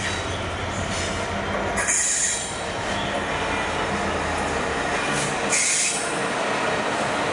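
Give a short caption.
A train running past: a steady loud rush of wheels on the rails.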